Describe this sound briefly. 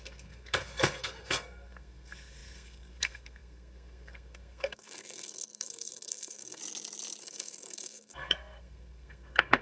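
Several sharp clicks and clinks of a hand grinder and tableware.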